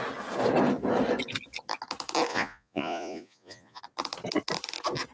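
A thin plastic lid being worked off a fast-food takeout container: irregular rustling with bursts of sharp crackles and clicks as the plastic flexes and snaps.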